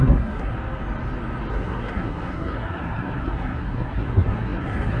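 Steady road noise inside a moving car on a highway: a low rumble of tyres and engine heard through the cabin, with a couple of brief thumps.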